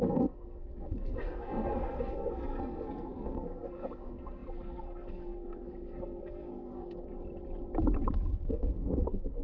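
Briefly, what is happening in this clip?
Underwater sound of a swimming pool picked up by a submerged camera.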